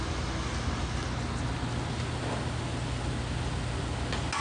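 Steady rushing noise with a low hum from a commercial kitchen's ventilation and gas range. Near the end, metal tongs clink a few times against a stainless-steel pan of pasta.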